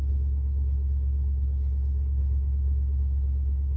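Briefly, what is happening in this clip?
5.3 LS V8 engine of a 1967 Clark Cortez running with a steady low drone, heard from inside the cab.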